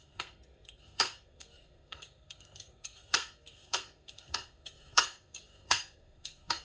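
A vegetable peeler scraping the skin off a boiled carrot in short, quick strokes, about two a second.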